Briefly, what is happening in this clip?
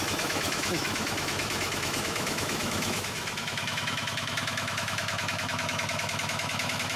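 Two-wheel walking tractor's single-cylinder diesel engine running with a rapid, even beat as it pulls a trailer loaded with people.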